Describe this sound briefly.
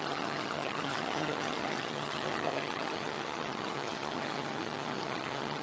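Shallow rocky river rushing steadily over stones, with a few brief splashes as a German shepherd paws and noses in the water.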